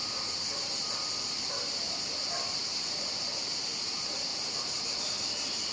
Panorâmico de Monsanto, Lisboa, Portugal - Panorâmico de Monsanto ruin #WLD2016 Monsanto Soundwalk listening posts 3to5 pt2
#WLD2016
Part 2
16 July